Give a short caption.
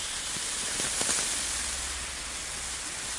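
Two Komet Mini-Power Vesuv Class 1 fountains burning together.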